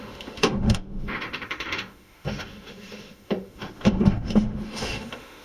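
Pickup truck toolbox lid being lowered and raised on its hinges: a run of scraping and rubbing with sharp knocks about half a second in and again, loudest, near the end.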